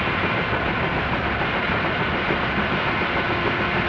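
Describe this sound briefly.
Steam mill machinery running, a steady rumble and hiss with a few faint steady tones.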